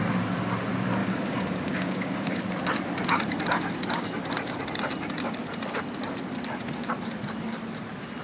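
A bearded collie's quick pattering and clicking, densest about two to four seconds in, over the low hum of a vehicle's engine fading away.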